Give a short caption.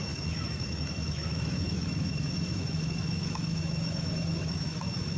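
Insects droning steadily at two high pitches, over a low steady rumble.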